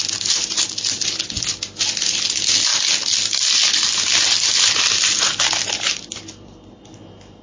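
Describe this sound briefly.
Clear cellophane lollipop wrappers crinkling and tearing as they are cut with scissors and peeled off. The crinkling comes in two long stretches.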